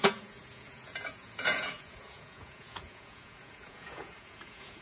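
Chicken fajitas sizzling in a hot carbon steel wok, a steady hiss. Two sharp metal clacks at the very start and another clatter just under two seconds in, from cooking utensils handled against the wok and table.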